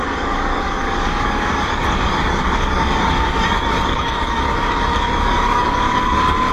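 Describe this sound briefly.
Racing go-kart engine heard from onboard at full pace, its note climbing slowly along the straights and falling away as the kart slows for corners, with two dips in level.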